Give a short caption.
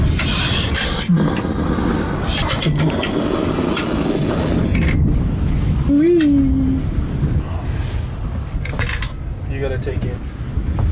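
Caulking gun laying beads of construction adhesive on a ceiling panel, with scattered sharp clicks from its trigger, over a steady rumbling noise and a few brief muffled voices.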